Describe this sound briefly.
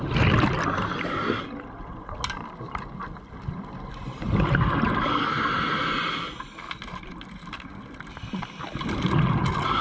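Scuba regulator breathing heard underwater.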